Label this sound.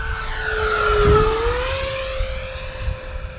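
RC jet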